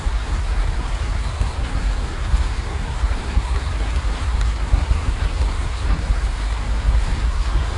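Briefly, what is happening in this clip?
Steady heavy rain falling on forest foliage: an even, unbroken hiss over a low rumble, with scattered sharp drop ticks.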